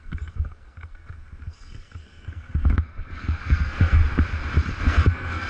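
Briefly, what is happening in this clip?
Horse galloping with thudding hoofbeats, and wind buffeting the rider's action-camera microphone.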